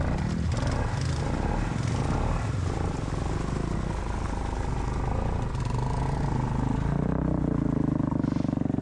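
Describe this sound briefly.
Can-Am ATV engine running under load through mud.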